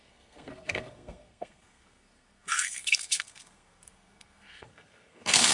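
Car tyre rolling over and crushing objects: a squishy jelly toy squashes with a dull thud and crackle about half a second in and a sharper crackling about two and a half seconds in, then the loudest sound, a harsh crunch about five and a half seconds in as the tyre rolls onto a hard plastic device with a cable.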